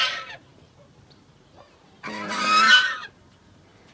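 Domestic goose honking: a harsh, rasping call of about a second, two and a half seconds in, after another call trails off at the start.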